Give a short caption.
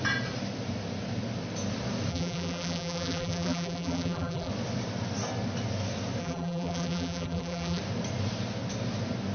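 A metal spoon scrapes and clinks against a steel kadai as onion-tomato masala is stirred while it fries down for ghugni. Behind it runs a steady low rumble, the loudest thing throughout, with a few sharp clinks.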